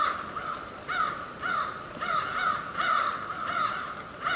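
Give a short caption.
A steady, even hiss.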